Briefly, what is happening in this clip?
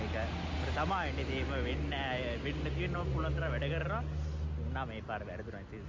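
A man talking over the low, steady hum of road traffic.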